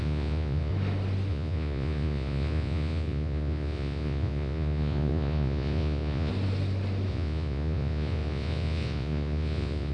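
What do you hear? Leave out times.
A riverboat's engine running at a steady cruising drone, with wind and water rushing past the moving bow.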